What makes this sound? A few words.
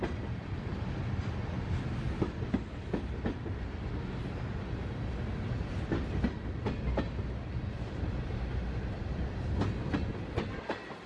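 freight train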